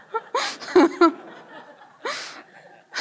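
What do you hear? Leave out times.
A woman laughing in short, close bursts, with breaths between.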